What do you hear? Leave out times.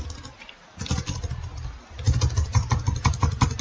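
Computer keyboard keys tapped rapidly over and over, the backspace deleting text one character at a time, in three quick runs of clicks with a dull thump under each keystroke.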